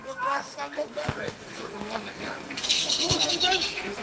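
A referee's pea whistle blown once, a warbling blast about a second long near the end, stopping play. Faint shouts from players and spectators run underneath.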